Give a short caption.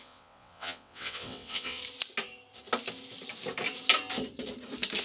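Irregular clicks, knocks and light metallic rattles from hand-stripping foam and trim at the base of a corrugated metal wall, some strikes ringing briefly.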